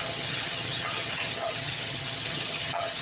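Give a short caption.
Beef liver pieces frying in a cast-iron pot, sizzling steadily with scattered small pops and crackles, while being stirred and scraped with a wooden spatula.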